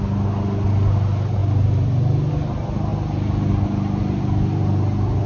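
A steady low engine hum that holds unchanged throughout.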